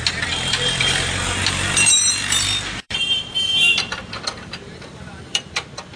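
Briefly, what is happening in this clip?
Irregular light metallic clicks and knocks of hand work on a motorcycle's rear wheel and drive chain.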